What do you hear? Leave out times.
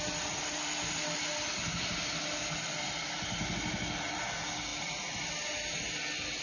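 Two HQD 6 kW air-cooled spindles on a wood CNC router running and carving into a wood board.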